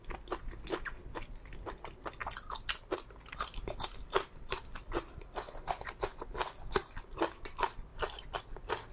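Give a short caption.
Close-miked chewing and biting into raw prawns in a spicy marinade: a dense run of wet crunches and sharp clicking mouth sounds.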